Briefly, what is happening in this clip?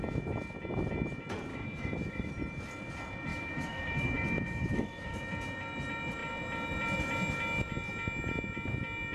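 Freight train of empty container flat wagons rolling past at close range: wheels rumbling and clicking over the rail joints.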